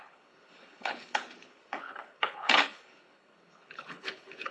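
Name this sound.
tool handling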